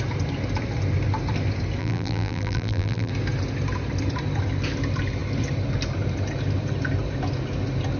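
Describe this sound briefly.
Aquarium filters and aeration running: water trickling and bubbling with small drips, over a steady low hum.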